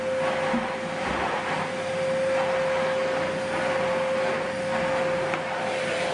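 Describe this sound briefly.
Hoover Whirlwind bagless cylinder vacuum cleaner running with a steady whine over a rush of air, its floor nozzle pushed back and forth over carpet.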